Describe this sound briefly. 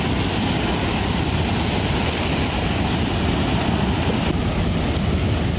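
Ocean surf washing up a beach, with wind buffeting the microphone; a steady, even rush of noise.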